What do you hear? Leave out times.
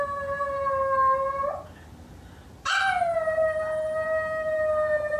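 Maltese dog howling.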